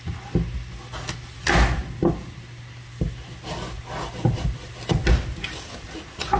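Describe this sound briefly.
Chef's knife chopping a raw carrot on a plastic cutting board.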